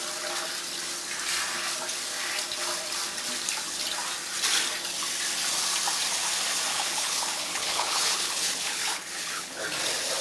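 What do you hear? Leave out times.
Water from a hand-held shower head spraying steadily into a bathtub, splashing over a wet cat and into the bathwater.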